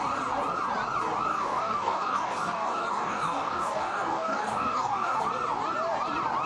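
Emergency-vehicle siren yelping loud and close, its pitch sweeping up and down about two and a half times a second.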